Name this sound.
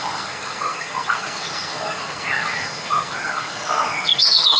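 animal calls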